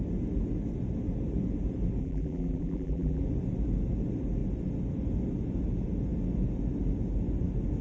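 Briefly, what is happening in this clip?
Steady low roar of an airliner's jet engines and rushing air heard inside the passenger cabin from a seat over the wing.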